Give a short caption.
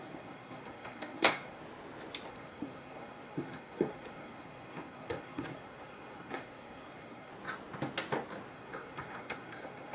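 Plastic case clips of a Samsung NP305E7A laptop clicking as the case seam is pried open with a pocket-knife blade: irregular sharp clicks and snaps.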